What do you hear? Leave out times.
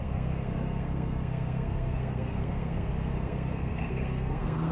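City buses running and moving at a bus stop.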